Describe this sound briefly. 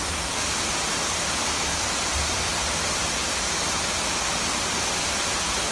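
Steady, unbroken rush of water from a small garden waterfall spilling over rocks, mixed with rainfall.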